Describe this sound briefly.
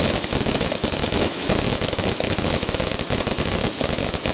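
Ground-launched consumer fireworks, cakes and fountains, going off close by. It is a dense, unbroken barrage of rapid pops and crackles that never lets up.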